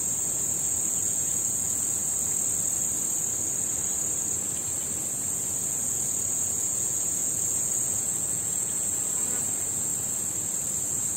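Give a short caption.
A chorus of crickets chirring: a steady, unbroken high-pitched buzz.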